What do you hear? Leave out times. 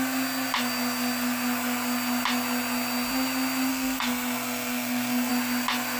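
Handheld electric air pump running with a steady hum as it inflates a vinyl air sofa bed.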